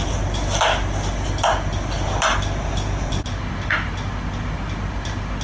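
Ping pong ball hits: four sharp, light clicks about 0.8 seconds apart, then a fainter click about three and a half seconds in.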